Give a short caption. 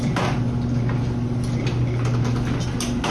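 Chamberlain Whisper Drive WD822KLS belt-drive garage door opener closing a sectional door. The motor runs with a steady hum.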